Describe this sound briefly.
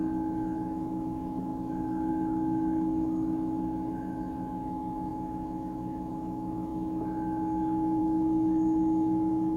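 Singing bowls ringing: a sustained hum of several steady tones that swells and fades slowly, as a bowl is played with a mallet.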